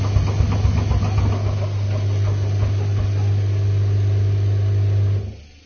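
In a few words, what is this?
washing machine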